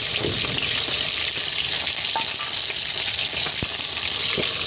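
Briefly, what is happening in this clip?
Hot oil sizzling steadily in a metal karai as spice pastes and tomato pieces fry, with a metal spatula stirring and a few sharp knocks against the pan.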